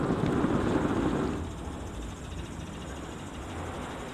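Ford Ranger pickup running under load as it tows a heavy gooseneck trailer through snow. The sound is louder for about the first second and a half, then drops to a lower steady rumble.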